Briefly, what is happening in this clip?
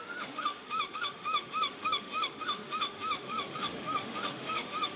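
Gulls calling: scattered single cries.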